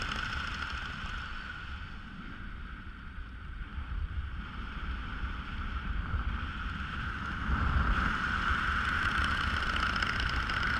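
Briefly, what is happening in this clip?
Steady wind rushing over a skydiver's camera microphone while descending under an open parachute.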